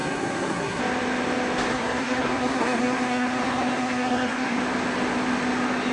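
Steady rushing noise of commercial kitchen ventilation from the exhaust hoods over the cooking line. A steady low hum joins about a second in.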